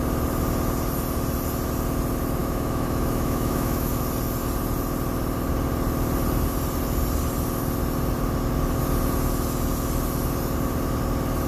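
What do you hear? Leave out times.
Compressed air hissing steadily from a gravity-feed paint spray gun as paint is sprayed onto a bus panel.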